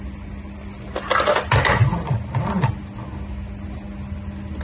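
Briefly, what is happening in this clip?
Hard plastic clicks and knocks from a toy car-carrier truck and its clear plastic lid being handled.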